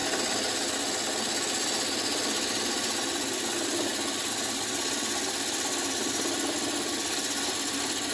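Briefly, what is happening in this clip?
Wood lathe spinning a bowl blank while a turning gouge cuts the wood: a steady, loud scraping hiss with a few brief dips.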